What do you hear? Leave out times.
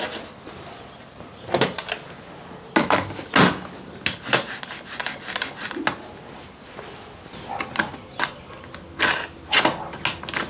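Hands working the aluminium parts of a Milescraft track saw guide on a plywood bench: scattered clicks, taps and knocks as the saw blade spacer is set against the red base and its clamps and end stops are adjusted.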